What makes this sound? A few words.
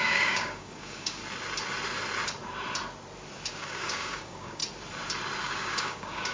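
handling noise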